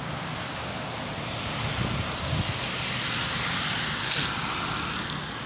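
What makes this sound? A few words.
ambient noise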